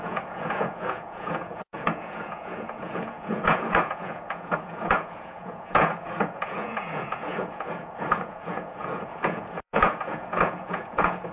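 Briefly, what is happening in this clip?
Sewer inspection camera's push cable being fed off its reel and shoved down the line: a steady sliding, rubbing noise with irregular sharp clicks and knocks from the cable and reel.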